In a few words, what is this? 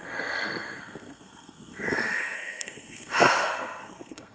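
breathing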